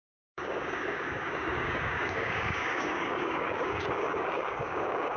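Steady rushing of wind and sea surf, with a low rumble of wind buffeting the microphone. It starts abruptly about half a second in and cuts off just before the end.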